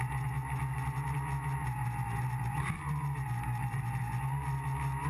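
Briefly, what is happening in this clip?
Tricopter's three brushless electric motors and propellers, heard close from its onboard camera.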